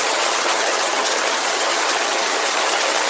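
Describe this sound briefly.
Heavy rain falling steadily: a constant hiss of downpour with a dense speckle of drops striking surfaces.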